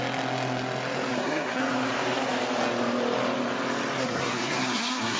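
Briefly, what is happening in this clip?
Engines of several stock cars running at once as they circle the track, their overlapping notes rising and falling as the cars pass.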